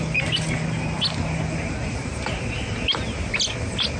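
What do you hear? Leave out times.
Young chicks peeping: many short, high chirps, scattered throughout, with louder clusters at times.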